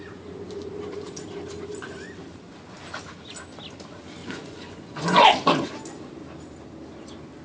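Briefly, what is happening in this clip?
Puppies barking while they play-fight.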